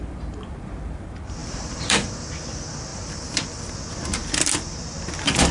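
A metal apartment mailbox being opened and a letter taken out: a handful of sharp clicks and clacks, the loudest about one and a half seconds in and a cluster near the end, over a steady high hiss.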